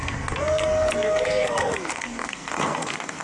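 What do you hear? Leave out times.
Small group clapping, with a few voices shouting and cheering over it.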